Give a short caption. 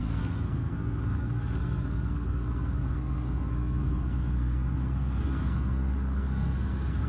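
Boat engine running steadily, a low even hum.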